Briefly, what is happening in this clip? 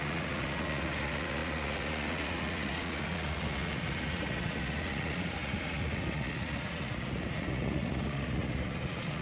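Yanmar four-cylinder diesel engine of a John Deere 1600 Turbo wide-area mower, running steadily while the mower is driven.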